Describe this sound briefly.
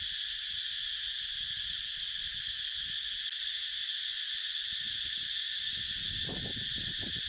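Chorus of cicadas buzzing in a steady, unbroken high drone.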